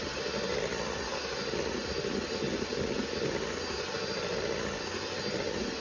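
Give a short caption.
Electric hand mixer running steadily, its twin beaters whipping cream in a stainless steel bowl.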